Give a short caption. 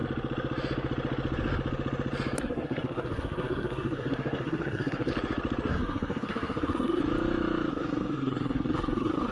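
KTM 350 EXC-F single-cylinder four-stroke dirt bike engine pulling up a steep rocky lane.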